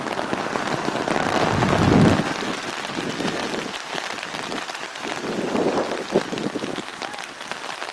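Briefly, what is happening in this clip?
Heavy rain pouring steadily.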